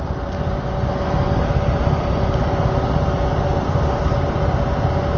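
Electric-hydraulic dump pump motor of a Daihatsu Hijet mini dump truck running with a steady whine as the tipper bed is powered down, growing a little louder over the first few seconds.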